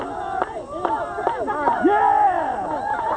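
A group of voices talking and calling out over each other, with no single speaker clear; one voice is drawn out and falls in pitch a little after one and a half seconds in.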